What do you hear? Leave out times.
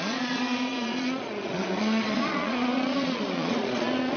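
Several 1/5-scale petrol radio-controlled race cars lapping together, their small two-stroke engines overlapping and rising and falling in pitch again and again as they accelerate and back off through the corners.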